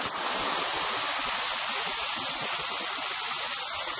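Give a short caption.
Car tyre rolling over and crushing plastic snack packets and a bag of puffed corn snacks: a loud, dense crackling and crunching of crinkling plastic and breaking snacks.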